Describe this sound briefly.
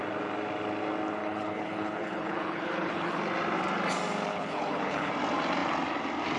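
Two single-engine aerobatic propeller planes flying in formation overhead.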